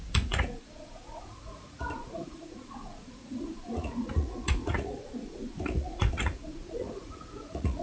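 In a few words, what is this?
mouse clicks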